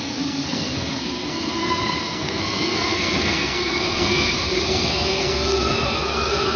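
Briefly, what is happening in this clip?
Red DB S-Bahn electric multiple unit pulling out past the platform.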